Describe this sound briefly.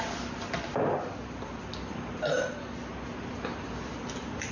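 Mukbang eating sounds: scattered crunches and chewing clicks as people bite and chew crispy fried pork and chicken by hand, over a steady low hum.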